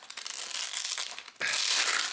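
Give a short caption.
Fabric plate carrier being handled and its plate pocket pulled open by hand.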